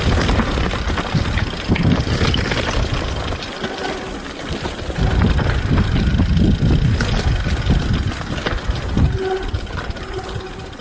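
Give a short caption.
Wind buffeting and rumble on a handlebar-mounted camera as a mountain bike rolls down a rough dirt trail, with rattles and knocks from the bike jolting over bumps.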